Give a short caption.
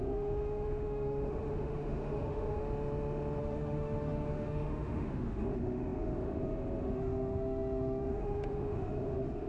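Honda CBR600RR inline-four running through a Hotbodies Stinger slip-on exhaust under way, its note climbing slowly as it pulls.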